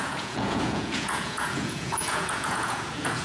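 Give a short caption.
Celluloid table tennis ball clicking sharply on the table and bats in irregular single taps.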